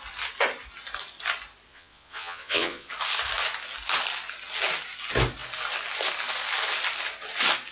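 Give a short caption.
Plastic mailer bag and bubble-wrap packaging crinkling and rustling as a package is torn open and unwrapped by hand, with irregular sharp crackles throughout.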